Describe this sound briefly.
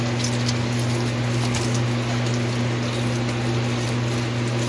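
Soft, wet patting and squishing of hands rubbing ground black pepper into a boiled pork leg on a wooden board, with a few sharp clicks, over a steady low hum.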